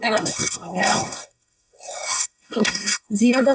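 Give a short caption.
Metal spatula scraping and clinking against a wok while vegetables are stirred.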